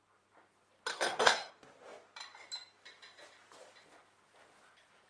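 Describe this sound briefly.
Cutlery and crockery being handled.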